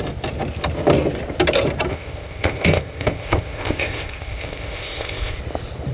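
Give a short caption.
ATV engine running as it tows a wooden box sled over the ice, a steady low rumble, with the gear in the sled knocking and rattling in irregular clatters.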